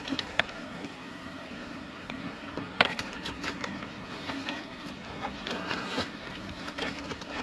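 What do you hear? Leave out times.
Scattered small clicks and rustling of a thin electrical wire and plastic trunk trim being handled as the wire is fed behind the trunk lining.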